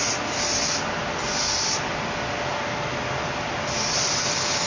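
Aerosol hair-styling spray hissing from a can onto a wig's hair in five bursts: four short sprays, then a longer one of about a second and a half near the end.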